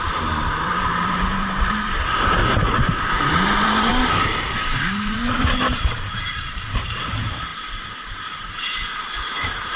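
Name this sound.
surf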